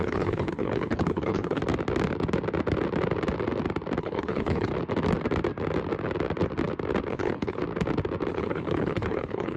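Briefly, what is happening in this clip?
Fireworks finale: a continuous barrage of aerial shells bursting, dense overlapping bangs with no break between them.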